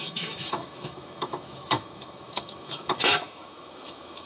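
Irregular light clicks and ticks, with one louder sharp knock about three seconds in.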